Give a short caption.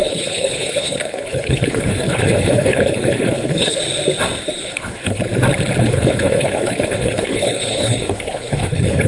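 Muffled underwater noise heard through a sealed GoPro dive housing: a low, dull rumble that swells irregularly, with gurgling surges from scuba regulator exhalation bubbles.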